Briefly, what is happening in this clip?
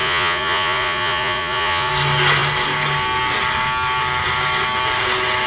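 Remington Wetech PF7580 foil shaver running and cutting stubble, its motor buzzing steadily as the head is worked in small slow circles over the face, the buzz shifting as it moves over the skin.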